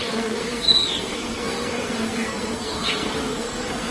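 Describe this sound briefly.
Honeybees buzzing around flowers in a steady hum, with songbirds chirping and trilling throughout.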